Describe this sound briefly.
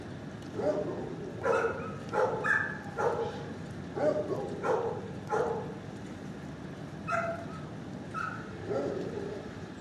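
Dogs barking in short bursts in a shelter kennel.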